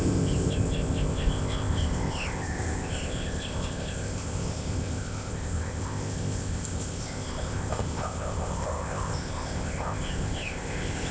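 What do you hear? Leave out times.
Outdoor evening ambience: birds calling in groups of short rapid chirps and single falling whistles, over a steady low rumble.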